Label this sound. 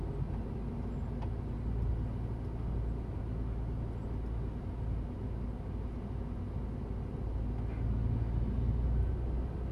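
truck engine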